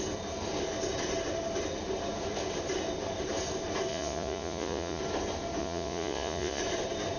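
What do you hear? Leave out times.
Ohmi Railway Moha 225 electric railcar running at steady speed, heard from inside the car: a continuous rumble with a steady whine from its nose-suspended (tsurikake) traction motors and gears, and wheels clicking over rail joints now and then.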